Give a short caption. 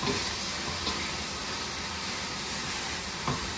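Shredded cabbage and carrot stir-frying in a hot wok: a steady sizzle, with metal tongs scraping and clicking against the pan.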